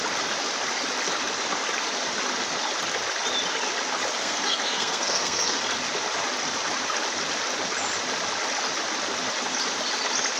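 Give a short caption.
Steady rushing hiss of running water, like a stream, unchanging throughout, with a few faint short high sounds here and there.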